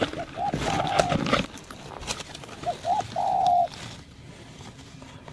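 Spotted dove cooing twice, each call two short rising notes followed by a longer held note. Rustling from handling and a few clicks under the first call, in the first couple of seconds.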